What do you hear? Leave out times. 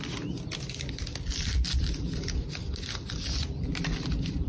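Plastic and paper wrapping crinkling and tearing in a run of sharp rustles as a takeout bento box and its disposable chopsticks are unwrapped.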